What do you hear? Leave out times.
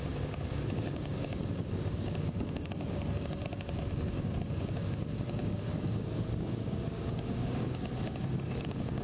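Motorcycle engine running steadily at cruising speed, mixed with wind rushing over the microphone.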